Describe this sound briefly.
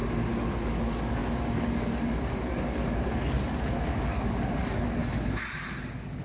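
CSX freight train passing close by: the diesel locomotives' engines drone past.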